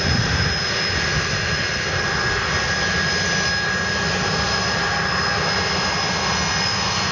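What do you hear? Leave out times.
Twin Rolls-Royce Spey turbofans of a Blackburn Buccaneer S.2 running steadily as the jet taxis: continuous jet noise with high whines that shift in pitch now and then.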